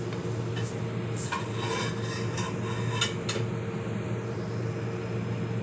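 A spatula scraping and clinking against a pan while stirring rice noodles, with several sharp clinks between about one and a half and three and a half seconds in. A steady low hum runs underneath.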